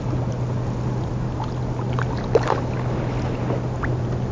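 Small water splashes and trickling sounds at the river's edge, with one sharp click or knock a little past halfway, the loudest sound.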